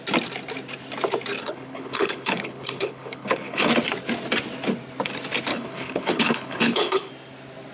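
Bungee-cord hooks being unhooked from the bolts on a steel RC-car trailer: an irregular run of small metal clicks and rattles, with one louder clack near the end before it stops.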